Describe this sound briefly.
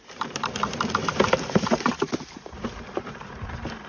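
Gardena push-along leaf collector rattling and clicking as its brush roller turns over the lawn, with hard clattering knocks as horse chestnuts are swept up into the collecting bag.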